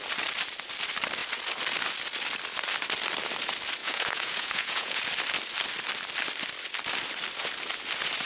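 Camping gear being handled and packed: rustling, crinkling material and small clicks, with footsteps, loudest in two rustling bursts about two and a half and four seconds in.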